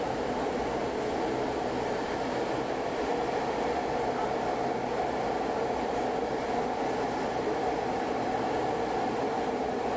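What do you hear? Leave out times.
Athens Metro Line 1 train running, heard from inside the carriage: a loud, steady travelling noise that stays even throughout, with no distinct wheel clicks.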